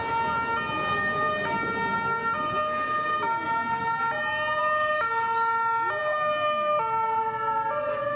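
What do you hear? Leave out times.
Sirens sounding over each other.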